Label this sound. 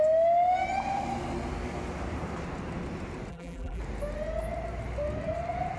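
siren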